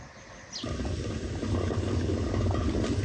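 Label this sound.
bird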